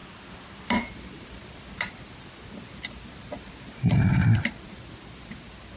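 Sparse sharp clicks of a lock pick and tension wrench working the pins of an American Lock 700 series padlock's five-pin core: a crisp click about half a second in, another a second later, a few faint ticks, then a short louder clatter of handling past the middle.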